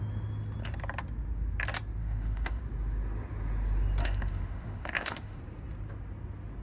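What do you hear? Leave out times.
Scattered metallic clinks of a socket wrench and extension as a spark plug is turned down onto a compressible copper washer, over a low steady rumble.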